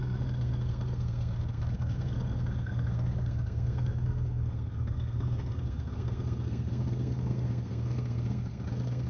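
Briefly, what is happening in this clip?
1967 Ford Mustang convertible's engine idling steadily through its twin tailpipes, a low even hum.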